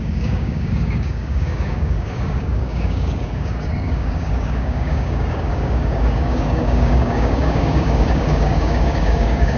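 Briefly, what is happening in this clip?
Freight train passing close by: a steady rumble of steel wheels on the rails.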